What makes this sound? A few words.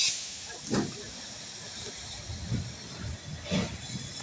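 steam locomotive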